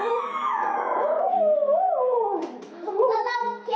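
A long howl that wavers and slides down in pitch over about three seconds.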